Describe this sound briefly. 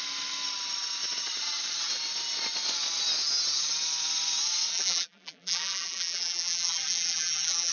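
DeWalt cordless circular saw cutting through a solid-wood board: a loud cutting noise over a motor whine that wavers under load.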